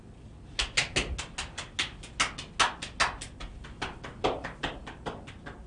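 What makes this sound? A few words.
taps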